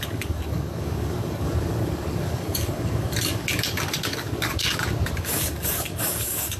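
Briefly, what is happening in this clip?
Aerosol spray-paint can spraying in many short hissing bursts.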